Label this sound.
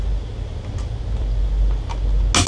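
disc case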